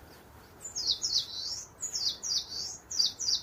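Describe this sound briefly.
A small songbird singing.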